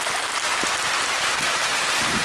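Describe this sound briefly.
Steady rain falling on grass and floodwater, an even hiss with scattered sharp ticks of drops.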